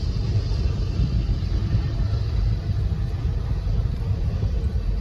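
Empty coal hopper cars of a Union Pacific freight train rolling past on the rails: a steady low rumble, heard from inside a car.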